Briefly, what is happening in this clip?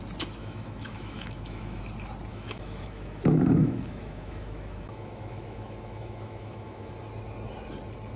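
Gnawing and chewing braised pork bone meat: small wet clicks and smacks of biting.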